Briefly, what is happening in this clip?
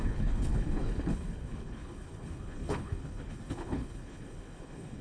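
Running rumble of a heritage railway coach, a former Class 117 DMU trailer, heard from its window, with sharp clicks of the wheels over rail joints at irregular intervals.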